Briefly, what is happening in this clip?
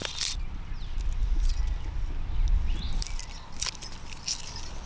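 Glass bangles clinking and jingling on a wrist as hands cut and peel shallots and garlic over a bamboo tray, in many short, sharp, irregular clicks. A low rumble runs underneath.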